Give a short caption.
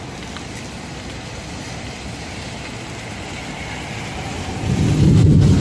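Steady rain.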